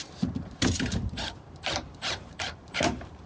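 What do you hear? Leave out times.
Skirting trim being handled and fitted by hand along the base of a house.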